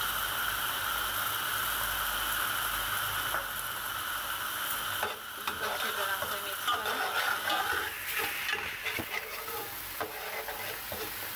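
Spiced oil and onion-garlic-ginger paste sizzling steadily in a metal pot. About five seconds in, a spoon starts stirring the masala, with irregular scrapes and clinks against the pot.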